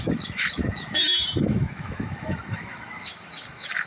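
A short vehicle horn toot about a second in, over low irregular rumbling. A bird chirps quickly and repeatedly near the end.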